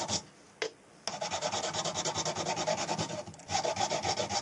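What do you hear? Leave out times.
Metal table fork being rubbed by hand with an abrasive block: a steady scraping rub, smoothing the repaired fork.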